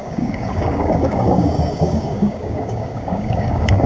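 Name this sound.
scuba bubbles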